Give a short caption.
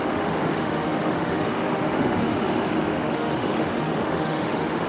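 Steady, dense rushing background noise that holds level throughout, with faint short high chirps or clicks scattered through it.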